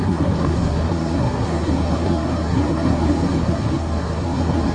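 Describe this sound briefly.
A 1999 NovaBus RTS transit bus with a Cummins ISC inline-six diesel, heard from on board, its engine running steadily with an even low drone.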